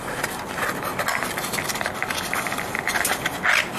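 A small cardboard parts box being handled and opened by gloved hands: light scraping and rustling, with one sharp click about a second in and a louder scrape near the end.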